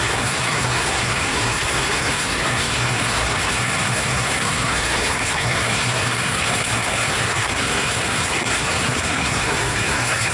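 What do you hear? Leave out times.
Water pouring steadily from an inlet pipe into a fish pond, a continuous splashing gush, with a low steady hum beneath it.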